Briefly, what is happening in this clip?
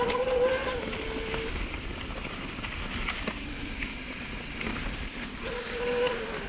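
Electric mountain bike's drive motor whining while the rider pedals, its pitch wavering up and down, over tyre rumble on a dirt trail and wind on the microphone.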